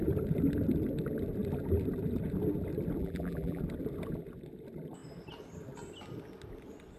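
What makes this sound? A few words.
underwater ambience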